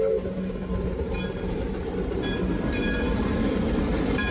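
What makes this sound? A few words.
steam train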